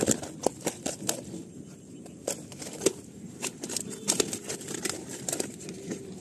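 A cloth sack holding caught tilapia being handled: irregular rustling with sharp clicks and knocks, the loudest right at the start and a cluster a few seconds in.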